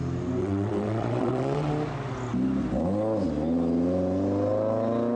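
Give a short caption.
Several cars accelerating away in turn, their engine notes climbing and dropping back with each gear change as they pass by.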